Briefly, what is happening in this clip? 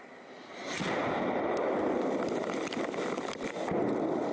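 Gunfire at a front-line trench.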